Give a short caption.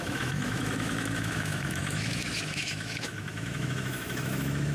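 Land Rover Discovery Td5's five-cylinder turbodiesel working under load as the truck crawls up out of a muddy creek bed, revs rising and falling.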